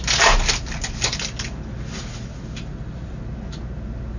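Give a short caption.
Foil trading-card pack crinkling as it is handled.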